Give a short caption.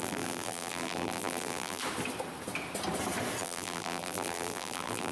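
Hamrick 300D automatic case packer running: a loud, steady mechanical clatter of conveyors, pneumatic actuators and product being packed into cardboard cases.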